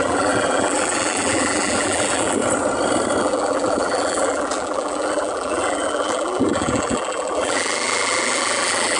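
Motorcycle engine running steadily while riding over a sandy dirt road, with wind and road noise; it gets louder about three-quarters of the way through.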